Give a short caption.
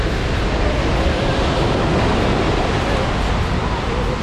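Small sea waves breaking and washing up a sandy beach: a steady rush of surf, with wind buffeting the microphone.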